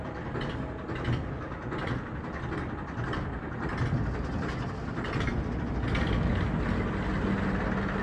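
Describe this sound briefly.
Tafe 45 DI tractor's diesel engine running.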